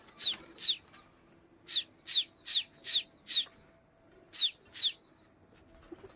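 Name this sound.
animal call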